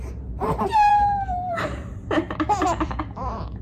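A four-month-old baby laughing and squealing while being lifted up in the air: one long high squeal about a second in, then shorter bursts of laughter.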